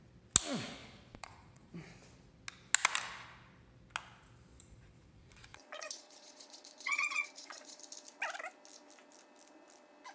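Hand work on a Jaguar E-Type engine's cam covers: a few sharp knocks and scrapes as the stiff old cardboard ignition-lead conduit is worked into place. About halfway through comes rapid clicking of a ratchet wrench on a nut, with a couple of short squeaks.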